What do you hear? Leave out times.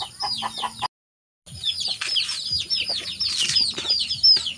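Domestic chickens calling.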